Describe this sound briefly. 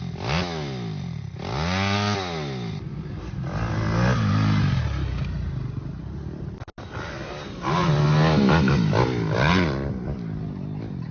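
Dirt bike engine revving and shifting as it rides a dirt track, the pitch climbing and dropping over and over.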